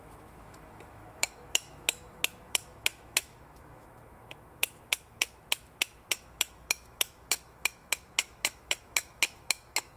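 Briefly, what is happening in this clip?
A knife blade cutting a notch into the edge of a thin plastic chopping board.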